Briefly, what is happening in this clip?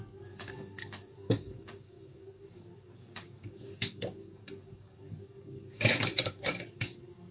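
Clicks and knocks of metal rifle parts being handled as a SIG Sauer 516 Patrol upper receiver is stripped and its short-stroke gas piston rod is drawn out.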